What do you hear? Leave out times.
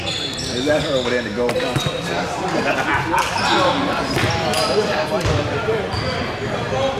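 Basketballs bouncing on a hardwood gym floor amid the chatter of players and spectators, echoing in a large hall, with a few short high squeaks or whistle blasts.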